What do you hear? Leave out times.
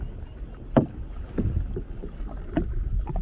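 Water lapping against the hull of a drifting Sea-Doo Fish Pro jet ski, with a few light knocks and clicks.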